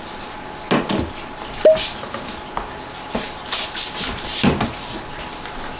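Objects being handled and set down during bar prep work: a few sharp knocks, one of them a short ringing clink of glass or metal about one and a half seconds in, and a brief hiss a little after midway, over a faint steady hum.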